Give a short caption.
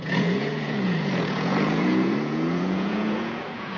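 Two small cars, a 1966 Renault 10 in front with another car chasing close behind, driving fast with their engines revving. The engine note cuts in suddenly and climbs in pitch several times as they accelerate, over steady road noise.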